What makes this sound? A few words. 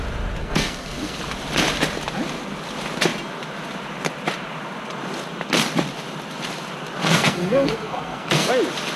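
brush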